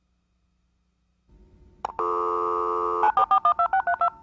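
A telephone line dialing: a click, a loud steady dial tone for about a second, then a quick run of about nine touch-tone digits, followed by a faint steady tone.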